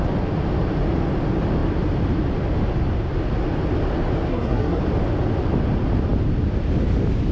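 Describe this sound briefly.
Steady wind buffeting the microphone, over the noise of a vehicle driving along a dirt road.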